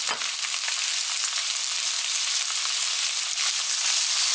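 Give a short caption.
Wet, rehydrated bracken fern sizzling loudly in hot oil in a frying pan while chopsticks stir and tap it against the pan. The fern was only drained, not squeezed, so its water spits in the oil.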